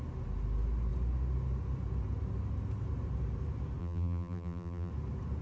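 V/Line VLocity diesel railcar running along the line, heard from inside the carriage as a steady low rumble of engine and wheels on track. The rumble swells about half a second in.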